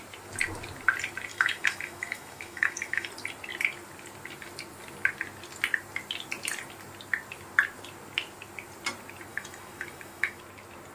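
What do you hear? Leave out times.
Hot oil sizzling and crackling in a frying pan as beef kababs finish shallow-frying, with irregular small pops throughout.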